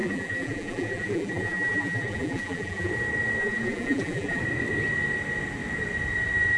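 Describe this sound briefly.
RAAF F-111's twin TF30 turbofan engines running on the ground: a steady jet rumble with a high whine over it.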